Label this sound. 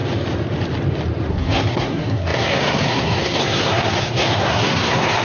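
tissue paper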